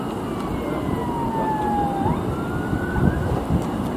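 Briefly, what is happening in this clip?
An emergency vehicle's siren wailing: a single tone sweeping slowly up, holding, falling and rising again, over a steady low background rumble.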